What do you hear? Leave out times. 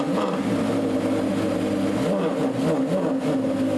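Porsche Carrera GT's 5.7-litre V10 idling steadily on a cold engine, its exhaust steaming.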